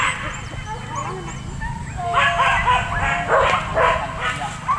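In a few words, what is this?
dog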